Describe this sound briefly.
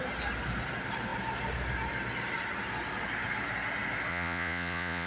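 Crawler-tracked rice combine harvester running steadily as it creeps forward on its tracks over wooden ramps, with a few faint clicks from the tracks and boards.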